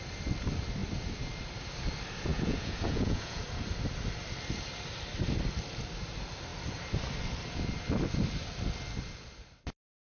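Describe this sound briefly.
Steady jet aircraft noise on an airport apron, a continuous rushing hum with a high hiss.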